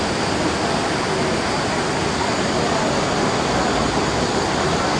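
Loud, steady rush of falling water from a waterfall, an even hiss with no breaks.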